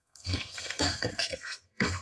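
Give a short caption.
Close-up eating sounds: chewing and mouth noises, with spoons and forks clinking and scraping on ceramic plates, in short irregular bursts and sharp clicks.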